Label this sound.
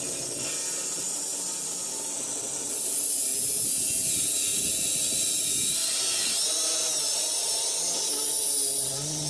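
angle grinder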